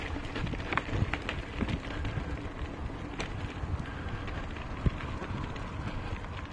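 Bicycle rolling along a dirt path: steady tyre rumble with small rattles and knocks from the bike, a sharper knock about five seconds in, and wind buffeting the microphone.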